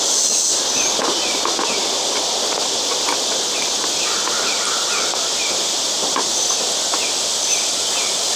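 Steady insect buzzing with a louder surge in the first second and short repeated chirps, broken by several sharp clicks of hand carving tools knocking together as they are handled in a tool box.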